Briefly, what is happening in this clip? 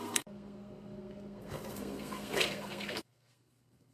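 Toilet tank refilling with a steady hiss of water and a faint held whistle.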